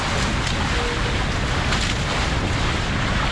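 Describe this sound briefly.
Wind buffeting the microphone and water rushing past the hulls of a Paper Tiger catamaran under sail, a loud steady rush.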